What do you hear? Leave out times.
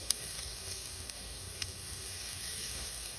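Lobster tails and bacon-wrapped shrimp sizzling on a charcoal grill grate over open flames, a steady hiss with scattered small crackles.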